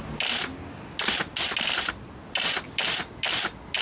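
Rapid heavy breathing from a couple in bed: short breathy gasps, about seven in four seconds.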